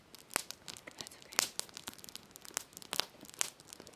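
Crinkly rustling with about a dozen sharp, irregularly spaced crackles, as of crinkly material being handled.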